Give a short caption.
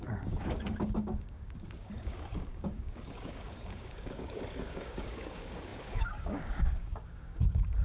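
A fish shot with a bowfishing arrow splashing and thrashing at the surface on the line, in two bouts of splashing.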